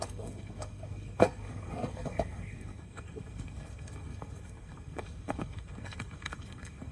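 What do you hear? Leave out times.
Metal clatter of a steel dog bowl and its chain.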